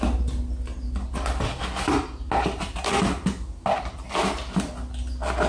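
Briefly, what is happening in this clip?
Scissors cutting through cardboard.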